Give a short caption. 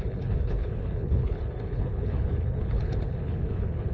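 Steady wind and road rumble from riding a bicycle, with a few brief clicks or rattles along the way.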